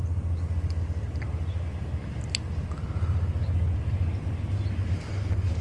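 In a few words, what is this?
rumble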